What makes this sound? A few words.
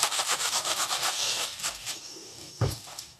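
rubbing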